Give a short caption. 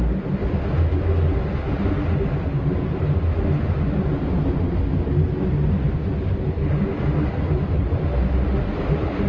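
Engine of a side-by-side UTV running steadily at low speed, with the rise and fall of light throttle as it creeps along.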